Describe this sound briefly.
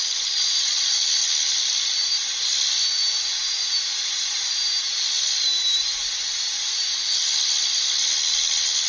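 High-speed dental handpiece with water spray cutting a tooth down for a crown: a steady high hiss under a thin whine whose pitch wavers and dips as the bur bears on the tooth.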